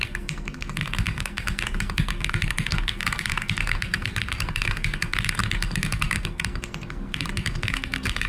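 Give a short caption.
Fast, continuous typing on a Jris65 mechanical keyboard fitted with Ktechs S2 V2 Snow tactile switches, a brass plate, PE and case foam, a gasket mount and GMK doubleshot keycaps: a loud, dense stream of key clacks.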